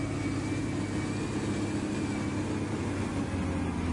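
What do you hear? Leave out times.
Heavy diesel engines of a Tata tipper truck and a wheel loader running hard under load as the loader pushes the stuck truck through soft sand. The engine note holds steady.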